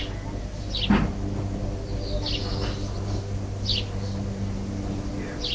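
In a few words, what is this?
bird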